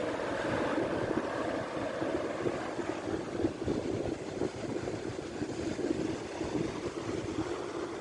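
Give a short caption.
Sea surf breaking and washing up a sandy beach: a steady, continuous rush of waves.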